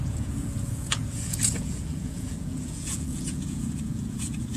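Wind rumbling on the microphone, with a handful of faint, scattered clicks and taps.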